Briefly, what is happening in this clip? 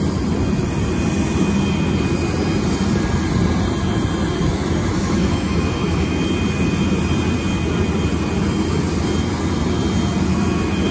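Avro Vulcan's Olympus turbojet engines running steadily on the ground, a continuous jet roar with a thin high whine over it.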